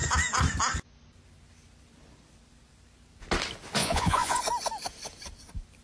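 A person laughing in quick short bursts, cut off abruptly about half a second in; after a silent gap of a couple of seconds, another string of short bursts of laughter.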